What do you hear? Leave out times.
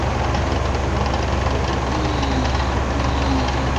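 Film soundtrack heard through a TV speaker and re-recorded on a phone.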